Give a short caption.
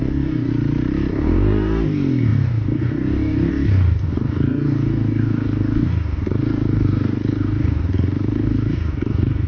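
Dual-sport motorcycle engine running under load off-road, its revs rising and falling with the throttle, with occasional knocks from the bike over rough ground.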